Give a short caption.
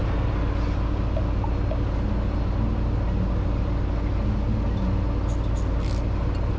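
Fishing boat's engine running steadily, a constant low rumble.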